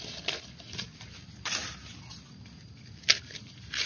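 Dry corn husks rustling and tearing as an ear of corn is husked by hand, in a few separate pulls, the sharpest about three seconds in.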